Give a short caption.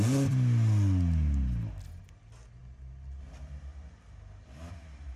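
Kia Optima 2.4's four-cylinder engine heard through its tuned exhaust with a vacuum-operated valve, revved in repeated sharp blips whose pitch climbs and falls back.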